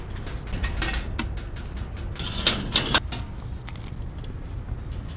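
Scattered light clicks and clinks from hands working at a steel shipping crate and a plastic-wrapped scooter, with two sharper clicks about two and a half seconds in, over a steady low rumble.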